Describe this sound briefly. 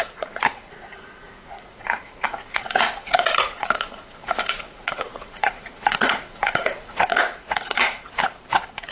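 Doberman pinscher eating raw meat from a plate: wet chewing, biting and smacking of the jaws.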